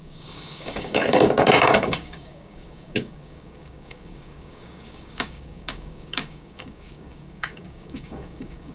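Small metal tools and lighter parts clattering and clinking against each other and the bench for about a second, followed by scattered light metallic clicks as a small screwdriver works on the metal body of a Dupont L1 lighter.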